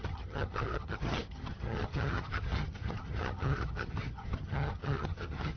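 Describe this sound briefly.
Hard, rhythmic panting with quick running footfalls: a runner and his harnessed dog running at race pace in canicross.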